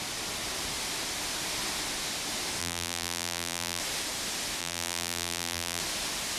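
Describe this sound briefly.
Telun Berasap waterfall's high, powerful flow plunging into its pool: a loud, steady rush of falling water.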